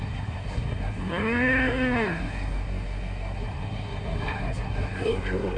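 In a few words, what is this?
calf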